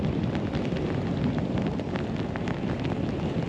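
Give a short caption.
Wind rushing and buffeting over a pole-mounted action camera's microphone while snowboarding down a run, mixed with the board sliding and scraping over the snow. A few short knocks stand out from the steady rush.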